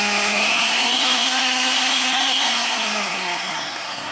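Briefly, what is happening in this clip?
AOCKE AX16RE magnetic drill's electric motor starting and running with no load, its whine rising in pitch in two steps as the speed dial is turned up.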